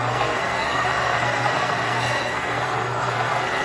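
Milling machine running steadily, a continuous mechanical whir over a low hum.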